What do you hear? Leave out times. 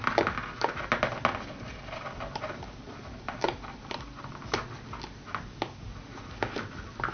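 Metal spiral binding coil being twisted by hand through the punched holes of a stack of planner pages: many small clicks and ticks of the wire against the paper.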